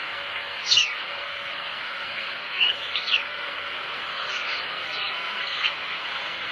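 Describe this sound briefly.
Short, high whistled bird calls, each sliding down in pitch.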